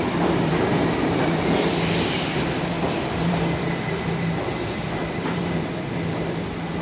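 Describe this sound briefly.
R68 subway train rolling into the station and slowing down, its wheels rumbling loudly on the rails.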